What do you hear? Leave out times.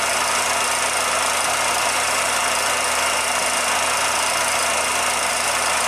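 A 16mm film projector running: a steady mechanical whir with a constant hum of several fixed tones and a light clatter, unchanging throughout.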